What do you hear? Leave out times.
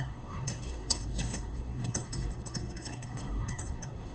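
A few scattered clicks.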